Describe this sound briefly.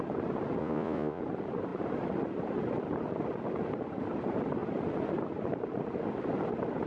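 Mondial Turbo Silêncio 40 cm 140 W fan running on its lowest speed.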